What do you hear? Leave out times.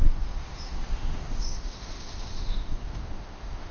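A low, fluctuating outdoor rumble, like wind on the microphone.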